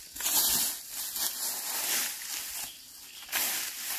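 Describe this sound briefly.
Dry grass and corn-stalk litter being raked and dragged over dry soil with a wooden stick: a rustling scrape with each stroke, repeated one after another.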